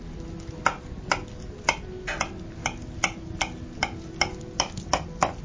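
Metal fork clinking against a glass baking dish as it cuts through a baked casserole: sharp, ringing taps two to three times a second, starting about half a second in.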